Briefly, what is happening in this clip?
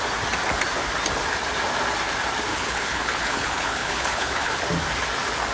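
Steady rain falling, with a few short sharp clicks of a spoon against a bowl on top.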